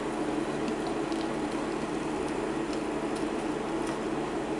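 Just-boiled water pouring in a steady stream from a stainless steel kettle into a metal tea strainer of loose black tea leaves in a glass teapot.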